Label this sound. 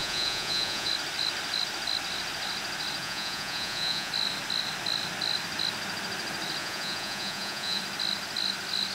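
insect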